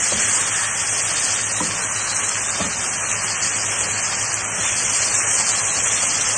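Seekh kebabs in tomato-onion masala sizzling in a wok with a steady hiss, stirred with a wooden spatula that gives a few faint knocks.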